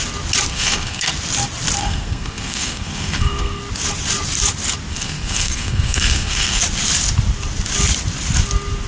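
Garrett AT Pro metal detector giving short beeps and then two longer steady tones, one about three and a half seconds in and one near the end, as its coil sweeps back and forth over a dug hole to pinpoint a faint, elusive buried target. The coil rustles and brushes through grass between the tones.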